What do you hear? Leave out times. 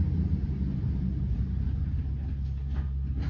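Tram running with a steady low hum and scattered knocks and clicks.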